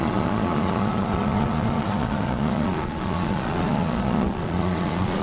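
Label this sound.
outboard motor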